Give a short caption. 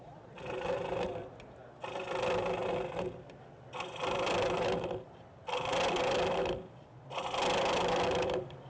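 A turning tool cutting the inside of a birch bowl spinning on a wood lathe during rough turning.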